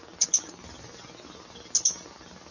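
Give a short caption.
Computer mouse clicking: about six or seven sharp clicks, mostly in quick pairs.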